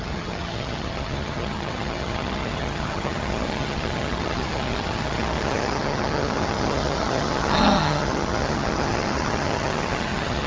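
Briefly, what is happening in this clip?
Steady rush of a fast mountain river close by, an even wash of noise with no break.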